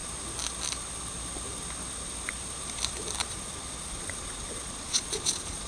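Dwarf hamster nibbling a cracker and packing it into its cheek pouches: scattered faint, crisp clicks that come in small clusters, about half a second in, around the middle and again near the end.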